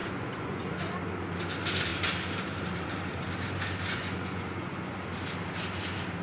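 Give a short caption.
City street ambience.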